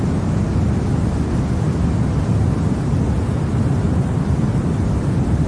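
Steady white noise for sleep, a deep, even rumbling hiss with most of its weight low down and no change or break.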